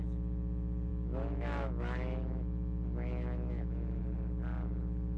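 Loud, steady electrical mains hum on the webcam's audio, with a boy's voice speaking in short bursts over it.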